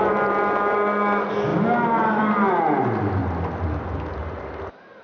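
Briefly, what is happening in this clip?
Loud horn-like droning made of several held tones.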